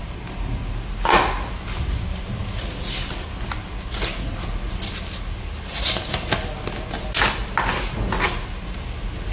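Cardboard packaging and a paper leaflet being handled: scattered soft rustles and light clicks, the sharpest about half a second in and again about six and a half seconds in.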